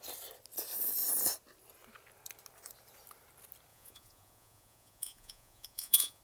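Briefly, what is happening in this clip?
Close-up eating sounds: enoki mushrooms being slurped and chewed, with small wet mouth clicks.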